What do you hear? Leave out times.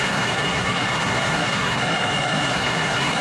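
An engine running steadily at a constant idle, with a steady high whine over it.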